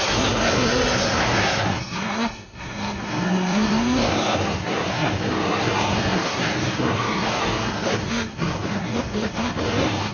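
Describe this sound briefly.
V8 engine of a tube-frame rock-bouncer buggy revving hard under load as it climbs.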